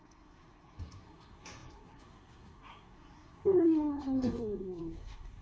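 A loud, drawn-out animal cry about three and a half seconds in, falling steadily in pitch over a second and a half, over faint background hum.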